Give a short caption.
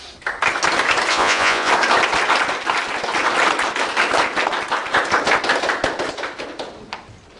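A grand piano's last chord dies away.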